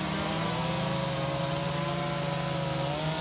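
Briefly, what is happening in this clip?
Two-stroke chainsaw running and cutting wood, its engine pitch rising and falling as it bogs and revs under load.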